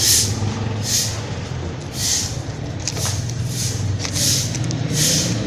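Pencil eraser rubbing back and forth on lined paper, a short scratchy rub roughly once a second, over a low steady rumble.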